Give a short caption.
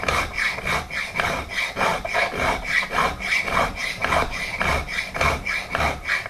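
Hand file rasping back and forth across metal valve-gear lifting links clamped in a bench vice, in quick repeated strokes.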